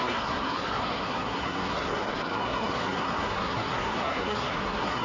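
Ballpark ambience: a steady, even rush of background noise with no distinct events.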